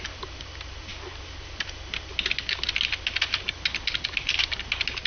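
Typing on a computer keyboard: a few keystrokes at first, then a quick run of keystrokes from about two seconds in, stopping just before the end.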